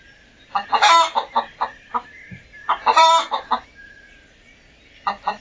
Making Eggs - 39 Alston, UK - Fresh Eggs
These ladies where making fresh eggs
England, United Kingdom, 27 March